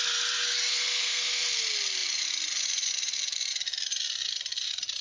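Small electric motor whirring at a steady pitch, then winding down with a slowly falling pitch as it coasts to a stop, about one and a half seconds in. Insects chirp in the background, and there is a single click near the end.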